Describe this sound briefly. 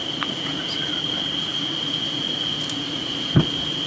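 A chorus of night insects, a steady high-pitched drone. A single short thump.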